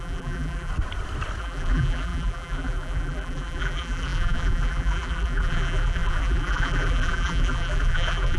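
Fast-flowing river water rushing and slapping close around a helmet-mounted GoPro at the water surface, with low buffeting rumbles and a few short knocks near the end.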